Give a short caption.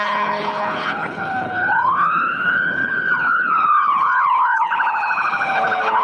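Fire truck sirens wailing, slowly rising and falling in pitch, with more than one siren overlapping.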